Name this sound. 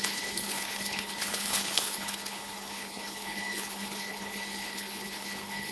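plastic bag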